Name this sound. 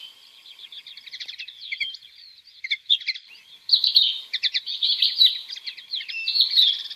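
songbird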